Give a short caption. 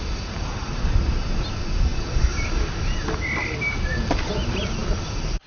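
Outdoor ambience.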